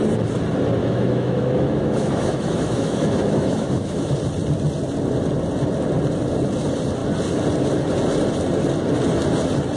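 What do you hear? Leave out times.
Chevrolet Cavalier driving, heard from inside the cabin: a steady mix of engine and tyre noise on a wet, snow-covered road.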